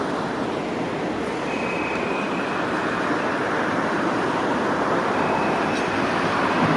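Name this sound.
traffic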